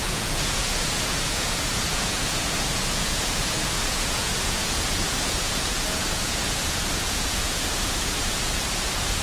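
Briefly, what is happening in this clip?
Rushing water of a waterfall and its rocky stream, a steady, even hiss.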